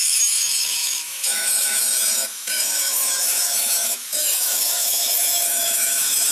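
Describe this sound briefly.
Angle grinder grinding a forged steel knife blank, a steady high whine whose pitch sags a little under load.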